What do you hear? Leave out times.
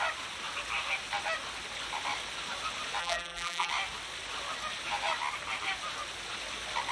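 Flamingos honking in short calls, many times over, over the steady splash of a small waterfall falling into a pond.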